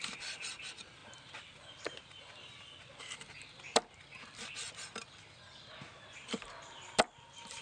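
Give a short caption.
A steel meat cleaver chops an eel into chunks on a wooden cutting board, giving sharp knocks at irregular intervals.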